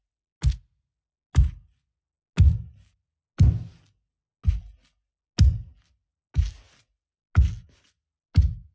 Sound effects > Human sounds and actions
Stompy Walk
steps of various intensity on a grimy floor steady and determined
footsteps, ground, walking, steps, wet, floor